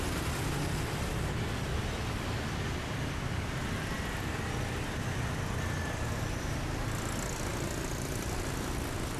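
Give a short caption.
Steady city street traffic: motorbikes and cars passing on the road in an even rumble.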